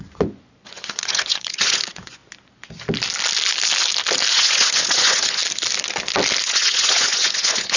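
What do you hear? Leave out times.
Foil wrappers of 2022 Bowman Draft Jumbo card packs being torn open and crinkled. The crinkling runs in long stretches broken by short pauses.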